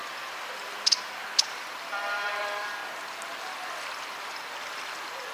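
Steady urban riverside traffic ambience, with two sharp high ticks just over half a second in and a short vehicle horn toot, one flat tone with several overtones lasting under a second, about one and a half seconds in.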